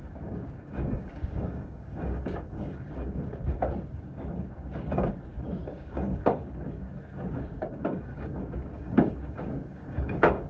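Siemens front-loading washing machine drum turning a foamy wash: wet laundry tumbling and water sloshing, with irregular thumps and knocks over a steady rumble. It goes quieter near the end.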